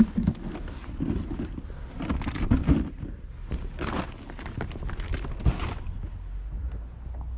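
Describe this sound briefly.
Hatchback boot of a Volkswagen Golf being opened and items shuffled and rustled about inside among plastic bags and a tarp, a string of irregular knocks and rustles.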